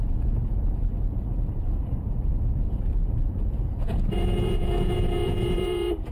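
Car horn held in one long blast of about two seconds, two close notes sounding together, as a dump truck cuts across in front. Under it, the steady rumble of road and engine noise heard from inside the car.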